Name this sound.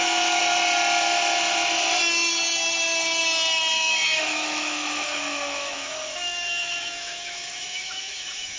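toilet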